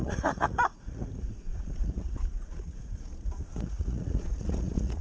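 Wind buffeting the action-camera microphone and knobbly mountain-bike tyres rumbling over a dirt trail on a fast downhill run, with a brief high-pitched, honk-like squeal about half a second in.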